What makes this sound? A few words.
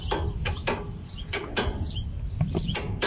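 metal rod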